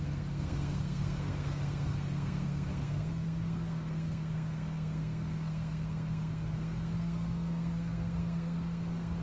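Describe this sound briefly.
A jet ski's engine running at a steady pitch under a constant rush of wind and water noise.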